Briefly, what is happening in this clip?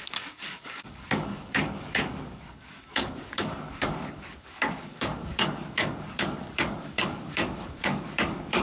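A hand tool working bamboo.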